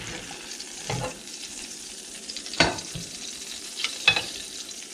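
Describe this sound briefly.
Butter sizzling in a stainless steel pan around a ribeye steak, with repeated clinks and knocks of metal tongs against the pan as the steak is lifted out onto a plate.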